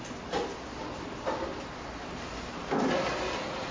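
Library reading-room ambience: a steady faint room hiss broken by small knocks from the desks, two soft ones early and a sharper one about three seconds in that rings on briefly.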